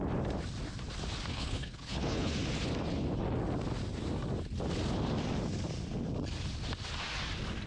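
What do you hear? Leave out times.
Wind buffeting an action camera's microphone at skiing speed, with the hiss and scrape of skis on chopped snow, surging and easing with each turn.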